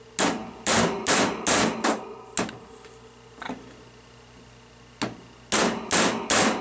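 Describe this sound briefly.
A hammer taps a steel socket used as a seal driver, seating a shaft lip seal into a Hydro-Gear hydraulic pump's aluminium case. It strikes in quick runs of three to six blows with short pauses between them, and each blow rings briefly like metal.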